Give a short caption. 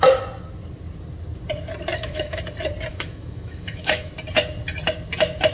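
Kitchen clatter: a spoon and utensils clinking and scraping against pots and bowls in many light, irregular clicks.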